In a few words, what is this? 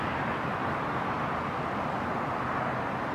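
outdoor ambience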